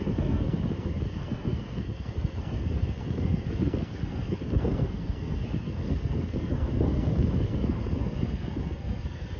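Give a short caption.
Wind buffeting the microphone, a low rumble that swells and fades, over shallow river water running across stones.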